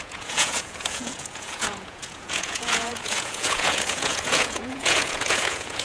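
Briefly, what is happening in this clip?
Plastic bag of potting soil crinkling and rustling as a hand reaches in and scoops out soil.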